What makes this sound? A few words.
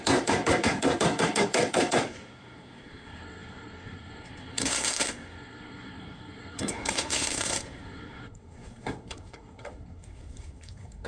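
hammer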